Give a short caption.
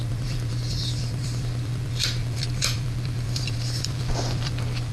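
Hand tools clicking against metal on the tractor's hydraulic pump fittings.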